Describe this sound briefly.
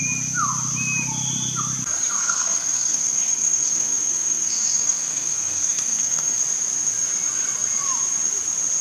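Steady high-pitched insect drone.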